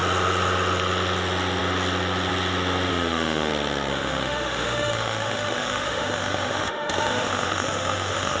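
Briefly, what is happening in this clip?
Mahindra tractor's diesel engine revving.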